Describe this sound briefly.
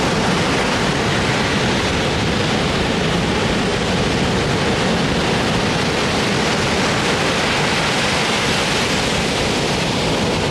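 Ocean surf breaking on a sandy beach.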